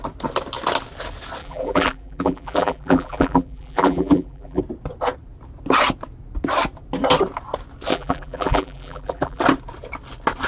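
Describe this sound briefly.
Trading cards and their packs being handled: a busy run of sharp clicks and snaps as cards are flicked through.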